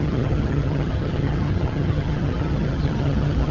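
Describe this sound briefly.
Steady low rumble of harbourside outdoor ambience: distant engine noise and wind on the microphone, with no single event standing out.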